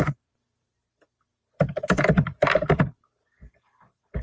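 Typing on a computer keyboard: a quick run of keystrokes lasting about a second, a couple of faint taps, then a few more keystrokes near the end.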